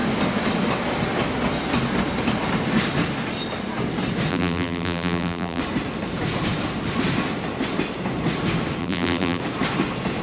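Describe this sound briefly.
Container freight train passing close by.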